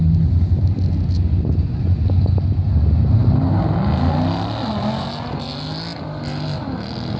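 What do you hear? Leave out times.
A twin-turbo Nissan GT-R V6 and a turbocharged Ford Mustang 5.0 V8 run and rev at the drag strip start line.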